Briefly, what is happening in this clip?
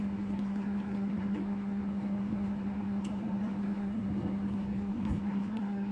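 A steady low hum with a faint hiss behind it, and a few light clicks and taps from fish being handled and cut on a board.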